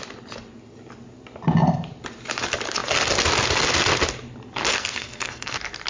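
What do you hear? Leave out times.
Plastic zip-top bag crinkling and rustling as it is handled.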